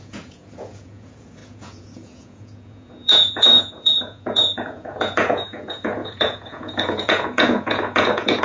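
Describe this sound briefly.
Metal teaspoon stirring instant Turkish coffee in a small porcelain cup. A sharp ringing clink opens it.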